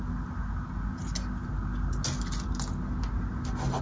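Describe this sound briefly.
Black marker tapping and scratching on sketchbook paper in irregular short strokes.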